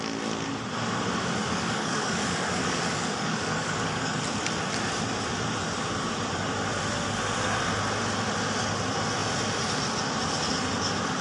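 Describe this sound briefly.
Steady road traffic on a wide multi-lane road: cars, motorcycles and light trucks passing.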